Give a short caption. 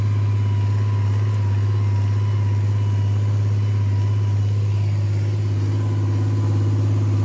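Lamborghini 1506 tractor's diesel engine running steadily under load while ploughing soft ground, heard from inside the cab.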